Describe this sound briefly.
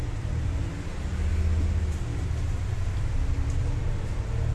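Double-decker bus running, heard from inside the upper deck.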